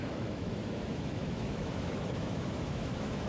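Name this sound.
ocean waves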